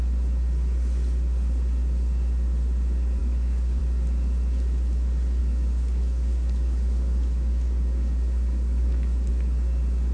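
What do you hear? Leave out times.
A steady low hum that does not change, with a faint hiss above it.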